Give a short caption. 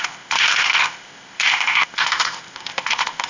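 Typing on a Corsair K70 mechanical keyboard: runs of quick clacking keystrokes with short pauses between them. The keys carry a rattle, the annoying sound that the owner can't stand.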